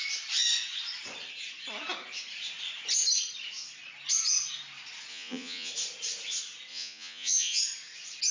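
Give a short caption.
A macaw in its cage giving scattered short, harsh squawks and chatter.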